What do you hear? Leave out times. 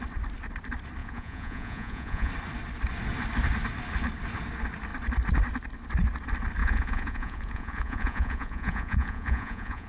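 Wind buffeting the microphone over the crunch and rattle of a mountain bike riding a rough dirt and gravel trail. Sharp knocks come as it hits bumps.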